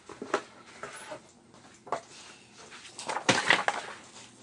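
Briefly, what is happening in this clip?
Cardboard game pieces being handled and fitted together by hand.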